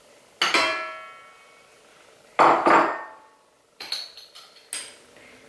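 Stainless steel stand-mixer bowl knocked twice as ingredients are tipped in, each knock ringing and fading over about a second, followed by a few lighter clinks.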